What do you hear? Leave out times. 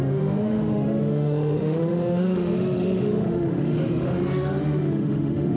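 A pack of winged oval-racing stock cars powering through a bend. Their engines overlap in a dense, loud mix that revs up and down as the cars pass.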